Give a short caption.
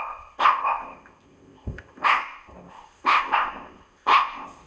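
A dog barking repeatedly.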